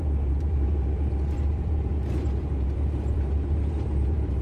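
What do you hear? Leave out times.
Heavy truck's diesel engine and road noise heard inside the cab while cruising on the highway: a steady, loud, low drone that holds even throughout.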